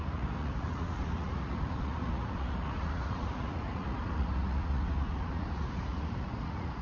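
Steady road traffic noise, with a deeper rumble swelling about four and a half seconds in.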